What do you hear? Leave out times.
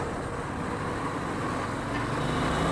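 Royal Enfield Classic 350 single-cylinder motorcycle riding through city traffic: steady engine and road noise with wind on the microphone.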